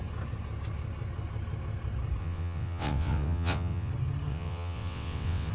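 The 6.7-litre Cummins inline-six turbodiesel of a 2011 Ram 3500 idling with a steady low rumble. Two sharp clicks come through about two and a half and three and a half seconds in.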